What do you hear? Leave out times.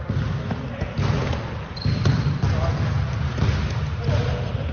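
Indoor volleyball rally in a large, echoing gym: sharp thuds of the ball being struck and hitting the hardwood floor, mixed with players' voices calling out.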